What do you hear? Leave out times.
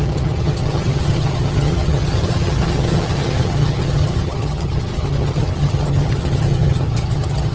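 Heavy rain falling on a car's windshield and roof, heard from inside the cabin, over a steady low rumble from the moving car on the wet road.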